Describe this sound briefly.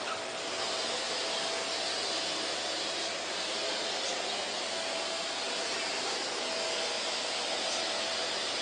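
Household vacuum cleaner running steadily, a constant rushing noise with a steady whine from its motor.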